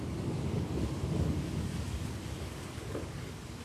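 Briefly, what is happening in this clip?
Thunder rumbling over steady heavy rain.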